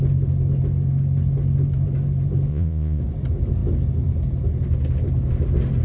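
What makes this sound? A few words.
car engine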